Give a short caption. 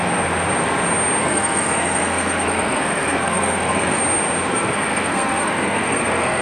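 Turbofan engines of taxiing airliners at taxi power. First a JAL Embraer E170 with a steady high whine over its jet noise.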